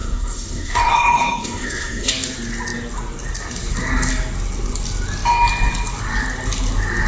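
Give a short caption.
Homa fire crackling and popping in a brick fire pit, with a sizzling hiss as offerings burn.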